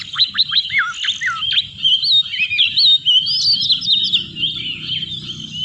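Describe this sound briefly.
Oriental magpie-robin singing: a continuous, rapid stream of varied whistles, chirps and quick up-and-down glides.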